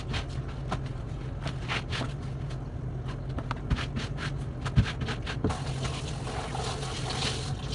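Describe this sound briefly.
Plastic wrapping crinkling and rustling as food is unwrapped and handled on a cutting board.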